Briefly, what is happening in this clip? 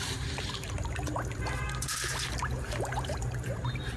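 Water trickling and lapping in a concrete fish pond as fish break the surface, with many small pops and ticks and four sharper, brief splashes spread through.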